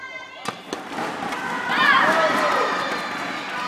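Badminton rally: a sharp racket smack on the shuttlecock about two-thirds of a second in and another hit just after. Loud voices shouting from about two seconds in.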